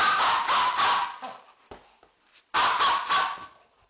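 Small dog, a Pomeranian, barking loudly close to the microphone: a quick run of about three barks, then a pause, then another run of about three barks.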